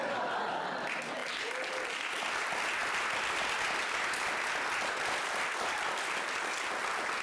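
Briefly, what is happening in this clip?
Theatre audience applauding.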